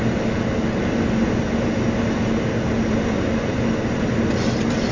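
Airliner cabin noise on a night approach: a steady rumble of engines and rushing air with a low steady hum, and a few light clicks about two-thirds of the way in.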